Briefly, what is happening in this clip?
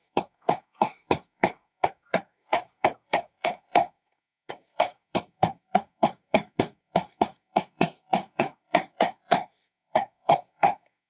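Claw hammer striking the cut end of a steel car exhaust pipe, folding its cut tabs inward.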